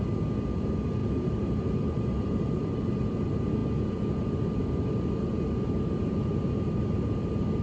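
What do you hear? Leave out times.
Cabin noise of a CRJ-900 regional jet in flight on descent: a steady rushing drone from the airflow and the tail-mounted General Electric CF34-8C turbofan engines, with a steady high tone running through it.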